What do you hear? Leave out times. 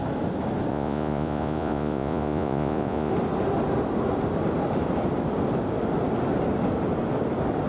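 New York City subway train running along the platform, a loud steady rumble and rush of wheels on rail.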